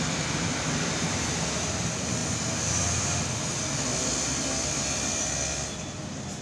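Street traffic noise with the engine of a city bus running close by, a steady low rumble with a hiss above it; it gets quieter about five and a half seconds in.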